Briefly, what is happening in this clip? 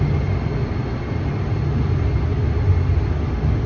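Onboard running noise of a Toei Oedo Line 12-600 series subway car, with the low rumble of wheels on rail in the tunnel. A thin, steady high whine from its Hitachi SiC inverter and linear induction motors sets in as the train slows into a station.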